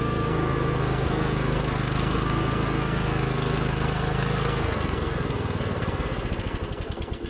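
Troy-Bilt Pony lawn tractor engine running steadily while the tractor drives. About four and a half seconds in it is shut off and winds down, its firing pulses coming slower and slower as it fades.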